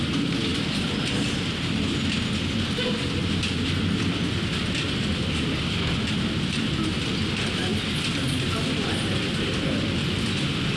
Münzgasse, Tübingen - Münzgasse, Tübingen 2
Mittelalterliche Gasse mit Fachwerkhäusern, Fußgängerzone.
Kirchenglocken, Fußgänger, Fahrrad, leichter Regen.
Church bells, pedestrians, bicycle, light rain.